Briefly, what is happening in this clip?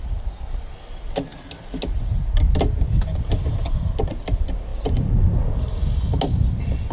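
Scattered light clicks and taps of small hardware being handled, over a steady low rumble.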